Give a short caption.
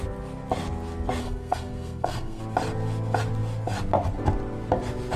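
A chef's knife chopping ham on a wooden cutting board, with repeated sharp strikes of the blade against the board as the ham is diced into small cubes.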